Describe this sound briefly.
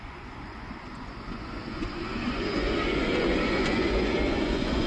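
Electric tram pulling up to and past, with a rising whine from its traction motors as it speeds up over the rumble of wheels on rail.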